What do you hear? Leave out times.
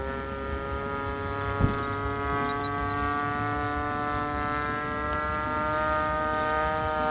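VVRC 20cc gasoline twin-cylinder engine and propeller of a Robin Hood 80 RC model airplane in flight, running at a steady throttle.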